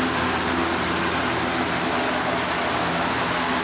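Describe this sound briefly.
Steady room background: an even hiss with a continuous high-pitched whine and a low hum, with no distinct strokes or knocks standing out.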